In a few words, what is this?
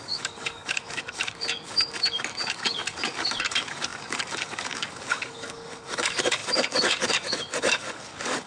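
drill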